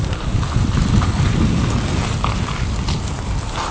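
Electric bike rolling over a rough dirt-and-gravel path: a low rumble with frequent small irregular knocks and rattles from the tyres and bike.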